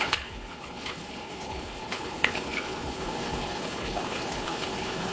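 Carrots and vegetables sizzling in a frying pan, with a few sharp clinks of a metal spoon against the can and pan as thick coconut milk is scooped in.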